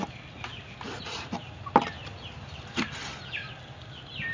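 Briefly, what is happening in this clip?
A steel cleaver chopping cooked pig intestine on a wooden chopping board.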